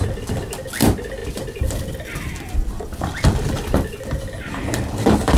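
Latex balloons bumping and rubbing against each other and against a baby walker's plastic toys: irregular soft knocks and rubbing, with a cluster of knocks near the end.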